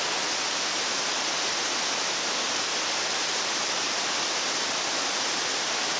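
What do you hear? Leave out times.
Wide curtain waterfall pouring over a rock ledge into the churning pool below: a loud, steady rush of falling water.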